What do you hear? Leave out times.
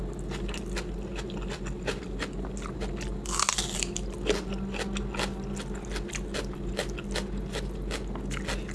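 Close-miked chewing and mouth sounds of a person eating a curry and rice meal, with many small clicks and a few louder ones.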